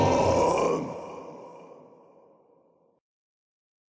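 The end of a heavy metal track: the last loud chord holds for about a second, then rings out and fades away over the next two seconds to dead silence.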